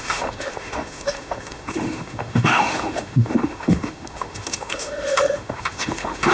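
Close-up mouth sounds of people eating biryani with their hands: wet chewing and lip-smacking clicks, with two louder breathy sounds, one near 3 s in and one near 6.3 s in.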